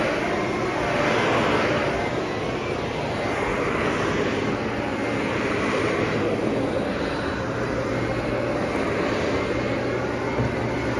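Shark Navigator Anti-Allergen upright vacuum cleaner running on carpet with a steady motor whine. The suction noise rises and falls about every two seconds as it is pushed back and forth.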